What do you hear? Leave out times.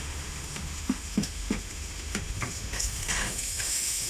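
A metal spatula scraping and knocking through shredded, moist barbacoa meat in a steamer pot, in irregular clicks and scrapes.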